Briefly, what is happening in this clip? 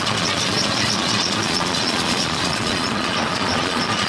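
Tractor and Feraboli round baler working in hay, the baler's pickup, rotor and chains clattering over a steady engine drone.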